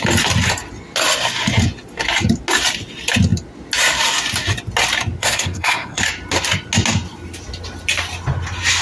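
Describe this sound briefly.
Kitchen handling sounds: scattered clatter, knocks and scraping as sliced banana is tipped from a bowl into a plastic blender cup.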